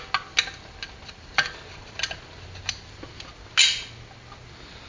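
Screwdriver and metal engine parts clicking and scraping as the breaker-point cam is pried off the crankshaft of an old REO lawn mower engine: a run of light clicks, with one sharper, ringing metal clink nearly four seconds in.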